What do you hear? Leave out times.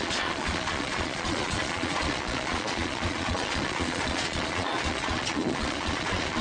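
Engine driving a band sawmill running steadily, with a fast, even low-pitched pulse.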